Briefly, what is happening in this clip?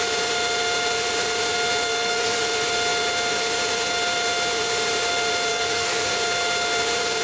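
Steady cabin drone of a single-engine light airplane in flight: a high whine with overtones over an even hiss.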